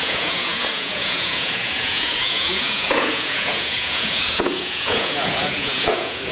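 R/C monster trucks racing on a concrete floor: a high-pitched motor and gear whine that rises and falls with the throttle, over a steady hiss of tyres.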